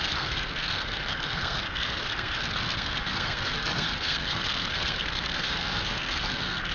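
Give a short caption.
Steady wind rush over the microphone of a camera on a Suzuki SV1000S at cruising speed, with the motorcycle's engine and tyre noise underneath.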